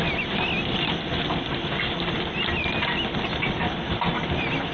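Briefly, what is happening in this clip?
Thin plastic bag crinkling and crackling in irregular small clicks as fingers squeeze and roll soft silicone inside it.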